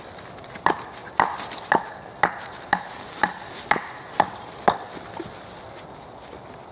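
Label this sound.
wooden mallet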